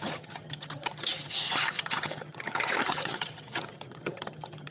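Plastic trading card pack wrappers crinkling and rustling in irregular bursts as packs are opened and handled, loudest about one and a half seconds in and again about three seconds in.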